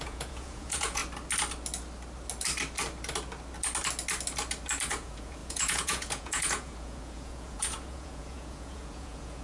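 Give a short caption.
Computer keyboard keys tapped in short, irregular bursts as Blender shortcuts are entered, over the steady low hum of a room fan.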